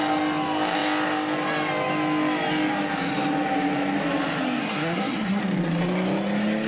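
Chevrolet Opala engine revving hard and held high while the car spins donuts, tires squealing; the engine note drops and then climbs again near the end.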